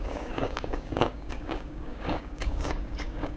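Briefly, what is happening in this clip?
Close-miked biting and chewing of a hard-shelled ice cream bar covered in sprinkles: dense crackling crunches as the shell breaks.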